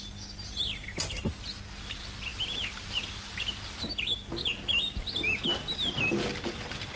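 Birds chirping in short, bending calls, with a single sharp knock about a second in.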